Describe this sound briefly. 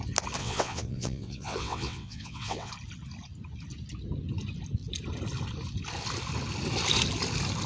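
Shallow muddy water sloshing and trickling as hands and bare feet move through it, with brief sharper splashes now and then.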